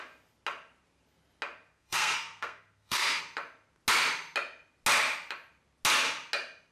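Hammer blows on the oil pump housing of a Toyota 4A-FE engine, beating it off a crankshaft timing gear that is rusted onto the crankshaft. A few light taps come first, then a steady rhythm of heavy blows about once a second with lighter ones between them, each with a short metallic ring.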